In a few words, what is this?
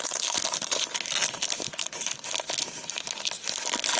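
foil wrapper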